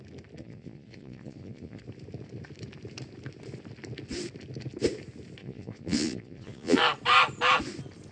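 Domestic geese honking: a few scattered calls, then a quick run of repeated honks from about six and a half seconds in, over a steady low background noise.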